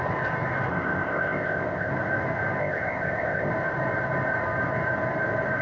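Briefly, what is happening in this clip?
Model diesel locomotive's sound system playing a steady engine drone with several high, held tones through a small speaker, with no rise or fall.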